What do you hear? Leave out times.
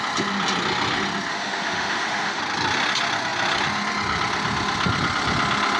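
Kubota tractor's diesel engine idling steadily, with a few faint clicks.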